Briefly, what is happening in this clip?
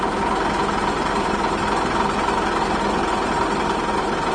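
Diesel shunting locomotive's engine running steadily, heard close up, an unchanging drone with a constant whine.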